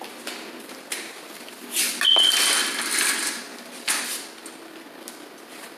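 Vertical window-blind slats clattering and rustling for about a second and a half, with a sharp ping as they knock together, then one more short clack. Light footsteps tick on a hard floor before and after.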